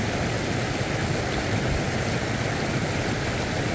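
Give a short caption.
Steady, unbroken rush of flowing creek water.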